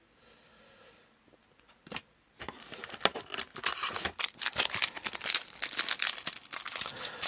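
Match Attax trading-card pack wrapper being torn open and crinkled by hand, starting about two seconds in with a short rip, followed by dense, rapid crackling.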